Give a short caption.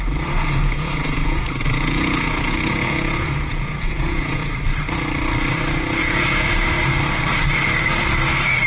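Honda CRF450X single-cylinder four-stroke dirt bike engine running under throttle over rough ground, heard from the bike.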